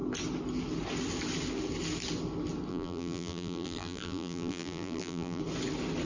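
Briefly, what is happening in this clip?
Crab legs being cracked and shelled by gloved hands, with a few sharp cracks of shell scattered through, along with chewing, over a steady low hum.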